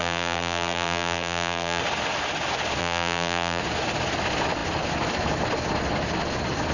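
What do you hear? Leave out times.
Steady rushing wind and road noise on the built-in microphone of a car pacing Union Pacific 844, a 4-8-4 Northern-type steam locomotive running at speed alongside, its running blended into the rush.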